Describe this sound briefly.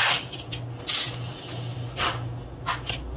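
Breadcrumb and Parmesan topping being sprinkled by hand from a plastic bowl onto sliced squash in a baking pan.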